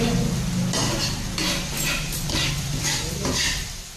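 Spoon scraping and stirring thick masala paste frying in a kadhai, in a run of quick strokes about three a second, then a single sharp knock near the end.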